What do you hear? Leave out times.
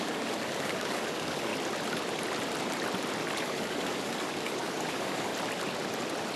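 Steady, gentle rushing of a partly frozen stream flowing between ice and snowbanks.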